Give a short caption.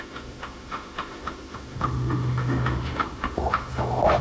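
Hoofbeats of a horse pulling a two-wheeled cart along a paved road, clip-clopping steadily and growing louder as it approaches.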